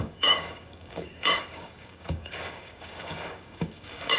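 Short clinks and knocks against a ceramic mixing bowl as hands press and turn a chicken breast in the seasoned flour coating, about six in all, the loudest about half a second in, at about a second and a half, and near the end, with soft rustling of flour between.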